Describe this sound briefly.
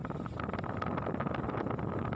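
Fast boat under way: its engine droning and water rushing past, with wind buffeting the microphone.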